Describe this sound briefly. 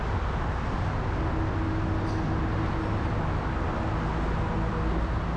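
Steady road noise of a car driving on a city street: a continuous low rumble of tyres and engine, with a faint hum that comes and goes.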